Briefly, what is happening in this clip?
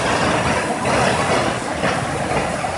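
Fast-flowing, muddy floodwater of a swollen river rushing past the bank as a steady, continuous noise, with an irregular low rumble beneath it.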